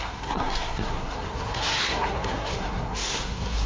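Paper pages being turned: soft rustling with two short swishes, one about halfway through and one a second later, and a couple of light taps in the first second.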